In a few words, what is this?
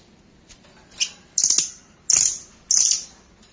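nuthatch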